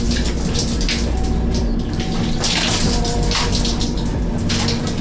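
Water splashing and pouring in irregular bursts, the largest about two and a half seconds in, as from someone washing or bathing, over a steady low rumble.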